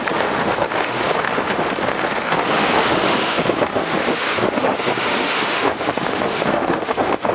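Strong wind buffeting the microphone over storm waves of Lake Superior breaking on shoreline rocks, the noise swelling for a stretch around two and a half seconds in.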